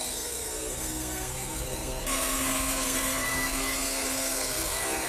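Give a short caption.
Stihl BG 65 two-stroke handheld leaf blower running steadily, its engine note under the rush of air from the tube, fitted with a new aftermarket carburetor.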